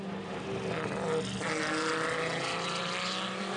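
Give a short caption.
Two drift cars' engines, an E46 BMW's twin-turbo V8 and an E92 M3's 2JZ straight-six, running hard at high revs together through a tandem slide.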